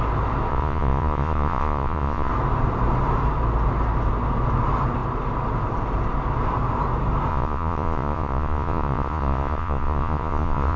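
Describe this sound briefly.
Steady road and engine noise inside a moving car, as picked up by a windshield dashcam.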